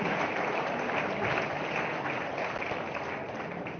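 Audience applauding, easing off toward the end, with a sharp click just before it stops.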